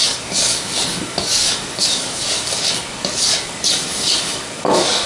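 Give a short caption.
Spatula stirring dry flour mix in a mixing bowl.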